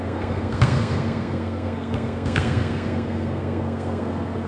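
Two short thuds of a volleyball bouncing on the hardwood gym floor, about two seconds apart, over a steady low hum.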